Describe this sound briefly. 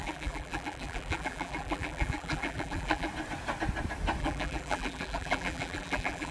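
Steam locomotive running: a quick, even chuffing from the exhaust over a steady steam hiss.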